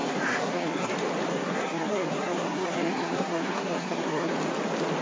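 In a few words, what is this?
river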